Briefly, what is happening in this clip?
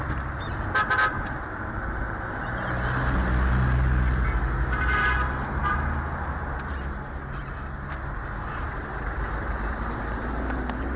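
Street traffic.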